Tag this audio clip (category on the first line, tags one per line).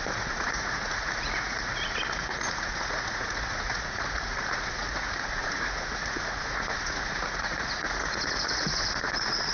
Soundscapes > Nature
nature
phenological-recording
data-to-sound
field-recording
modified-soundscape
alice-holt-forest
sound-installation
natural-soundscape
weather-data
raspberry-pi
soundscape
artistic-intervention
Dendrophone